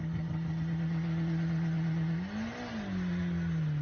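Car engine running at a steady speed, heard from inside the cabin with road noise. About two and a half seconds in, the engine note rises briefly and then settles at a lower pitch.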